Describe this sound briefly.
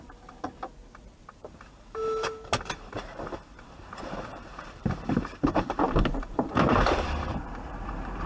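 Sounds from a dashcam stopped at an intersection just after a minor collision.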